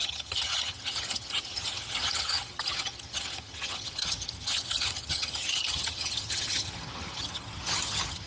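Irregular rustling and crunching of dry material, with a louder crunch about five and a half seconds in.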